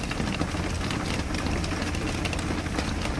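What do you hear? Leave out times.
Steady rain falling on a window pane: an even, dense rush with a deep rumble underneath and many scattered sharp ticks of drops hitting the glass.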